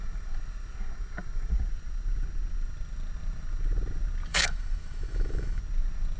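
Small 90cc four-stroke trail bike engines running at low speed on a rough dirt track, a pulsing low rumble. A single sharp knock cuts through about two-thirds of the way in.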